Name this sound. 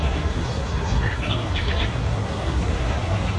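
birds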